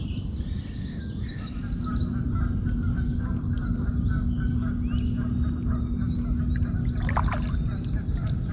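Riverside outdoor ambience: a steady low rumble with small birds chirping here and there and honking waterfowl calls near the end. A steady low hum runs through about the first half.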